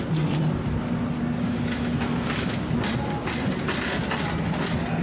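A shopping cart clattering and rattling as it is pushed, with boxes knocking about in its basket. There is a run of short knocks, loudest and most crowded about three and a half seconds in.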